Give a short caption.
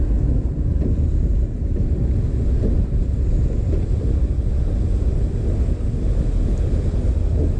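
Steady low rumble of wind buffeting an open microphone over moving water, with faint small ticks scattered through it.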